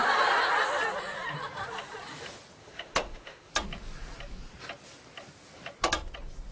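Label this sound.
audience laughter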